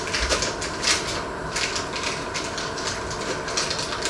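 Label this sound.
food handling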